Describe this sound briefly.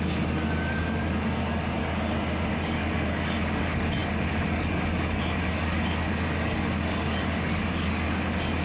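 Kubota DR120 rice combine harvester running, its engine and machinery making a loud, steady drone with a deep low hum as it moves on its crawler tracks.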